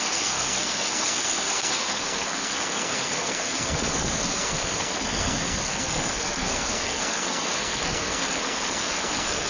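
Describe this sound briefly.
Small waterfall splashing down over rocks.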